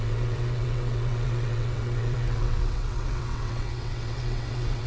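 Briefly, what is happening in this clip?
Carrier heat pump outdoor unit running, heard up close: a steady low compressor hum with the condenser fan running alongside.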